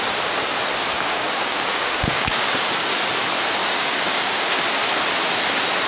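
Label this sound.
stream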